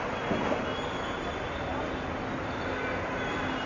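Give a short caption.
Busy city road traffic: a steady rumble of passing cars and motorbikes, with vehicle horns honking several times.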